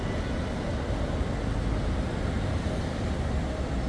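Steady city street traffic noise: a low, even rumble of cars driving past on the avenue.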